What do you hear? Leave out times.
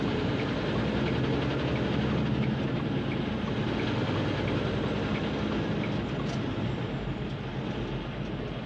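Steady driving noise heard from inside a vehicle's cabin at freeway speed.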